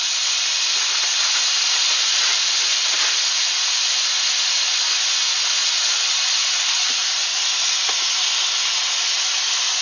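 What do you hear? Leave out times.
Thin slices of beef frying in a hot cast-iron skillet. A faint sizzle with a few sharp clicks comes first.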